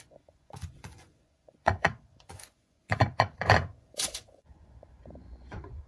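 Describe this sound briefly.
Poğaça buns being moved from the baking tray onto a serving plate: scattered taps and knocks of pastry and utensils against the dishes.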